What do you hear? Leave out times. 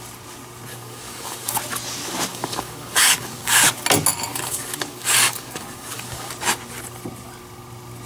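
Leather lace being pulled through the web and lacing holes of a Kubota Slugger infielder's glove, leather rubbing on leather.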